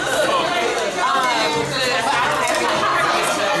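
Crowd chatter: many guests talking over each other at once, with no words clear.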